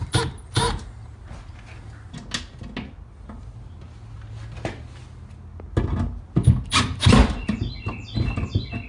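Metal breaker-panel cover being handled and fitted, with scattered clicks and knocks as it is positioned and its screws are started, the loudest knocks about three quarters of the way through. A short run of high squeaks follows near the end.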